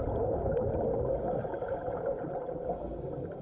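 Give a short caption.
Scuba breathing heard underwater.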